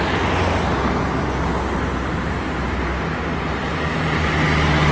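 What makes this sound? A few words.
road traffic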